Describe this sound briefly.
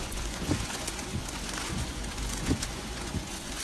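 Steady rain drumming on a car's roof and windshield, heard from inside the car.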